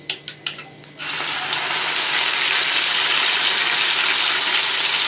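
A few light clicks of a spoon, then about a second and a half in a sudden, steady, loud sizzle as wet ground coriander and green chilli paste hits hot tempering oil in an aluminium kadai.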